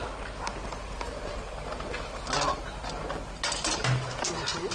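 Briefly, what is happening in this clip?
Metallic clatter and knocks from stunt scooters on concrete.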